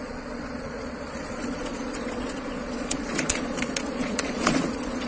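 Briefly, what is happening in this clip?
Wild honeybees buzzing steadily around an opened nest during a comb harvest.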